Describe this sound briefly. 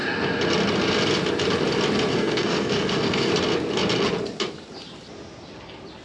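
Ground feed pouring out of a feed cart into a wheelbarrow.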